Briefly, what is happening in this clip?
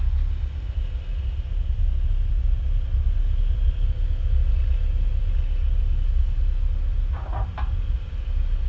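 Wind buffeting the microphone of a camera held on a pole outside a car window: a steady, unsteady-textured low rumble, with faint voices now and then.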